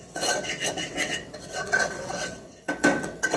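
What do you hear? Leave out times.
Metal spoon stirring in a metal cooking pot: irregular scraping and clinking against the pot's sides and bottom, some strokes making the metal ring briefly.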